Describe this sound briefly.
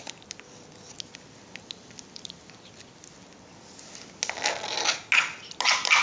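Baby monkeys eating from a spoon: small wet clicks and smacks scattered throughout.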